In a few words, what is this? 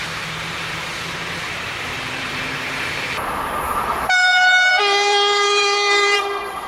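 train horn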